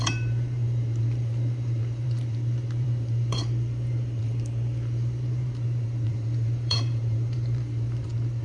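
A steady low hum, with three light clinks of dishware: one just after the start, one about three and a half seconds in and one near the end.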